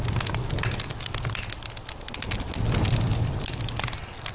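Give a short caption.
Wood bonfire of split logs crackling.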